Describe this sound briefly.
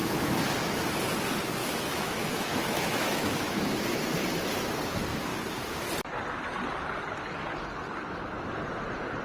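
Ocean surf breaking and washing over shoreline rocks: a loud, steady rushing of white water.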